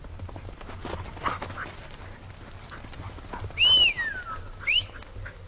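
Hooves and paws patter quickly on dry, bare ground as a sheep and a Border Collie run. About three and a half seconds in, a handler's loud whistle rises and then slides down, and a short rising whistle follows a second later.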